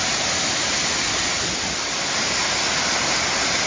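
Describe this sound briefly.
Waterfall pouring, heard close up at its foot: a dense, steady rush of falling water.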